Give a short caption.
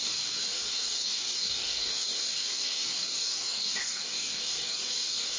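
Steady hiss of the gas burner on an LPG cylinder-top stove, heating a pan of cooking oil.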